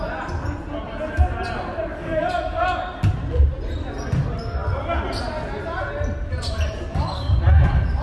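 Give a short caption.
Gym sound during a volleyball match: players and spectators talking and calling out, with the sharp smacks of the volleyball being hit and bouncing, echoing in a large gymnasium.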